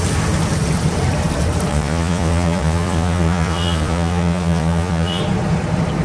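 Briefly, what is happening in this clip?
Steady low rumble of street traffic and engines.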